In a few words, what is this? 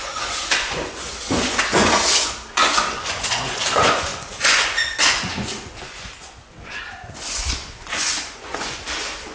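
drywall tools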